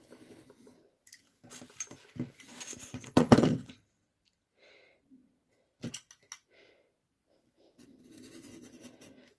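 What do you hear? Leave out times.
Craft knife drawn along a steel ruler, scraping through thick card in several short cutting strokes.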